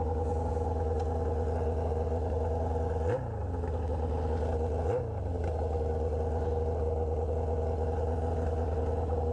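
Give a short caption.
Yamaha XJ6 motorcycle with a straight-pipe Atalla exhaust (no silencer) idling loudly after rolling to a stop.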